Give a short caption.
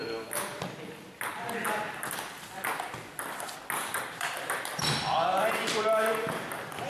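Table tennis ball clicking off bats and the table in a series of sharp taps, with voices heard in the hall between strokes.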